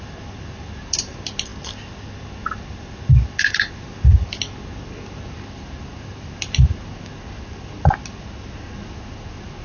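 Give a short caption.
Scattered computer mouse clicks and a few soft knocks, over faint room hiss.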